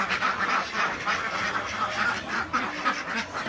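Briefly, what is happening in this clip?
A flock of laying ducks quacking continuously, many overlapping calls at a steady level.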